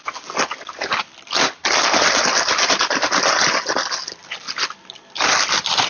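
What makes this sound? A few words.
plastic bag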